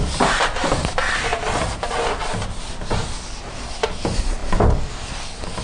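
Whiteboard eraser rubbing dry-erase marker off a whiteboard in a series of quick, uneven wiping strokes.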